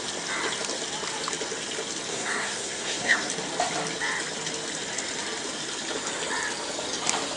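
A steady, even hiss of background noise with a few faint, short bird chirps scattered through it, one of them a quick whistled glide about three seconds in.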